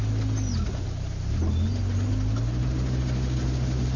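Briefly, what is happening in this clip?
Engine of a Sherp-type amphibious all-terrain vehicle heard from inside its cab as it swims across a lake, running steadily.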